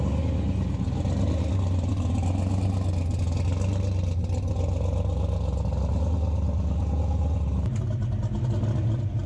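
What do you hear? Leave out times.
Supercharged V8 of a drag car, its blower standing up through the hood, running loud and low at slow rolling speed.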